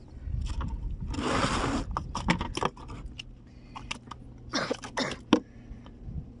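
Close handling sounds of rustling and scraping with scattered clicks, from a float being made and tied onto a fish trap as a marker; two louder rustling bursts come about one and a half seconds in and about five seconds in.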